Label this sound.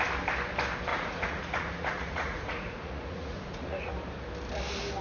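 applause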